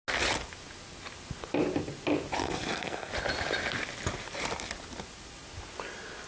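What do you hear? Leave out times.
Plastic parts bag crinkling and rustling as it is handled and opened.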